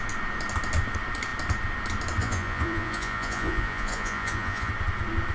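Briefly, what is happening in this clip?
Computer keyboard keys and mouse buttons clicking in short irregular bursts, heard over a faint steady high whine.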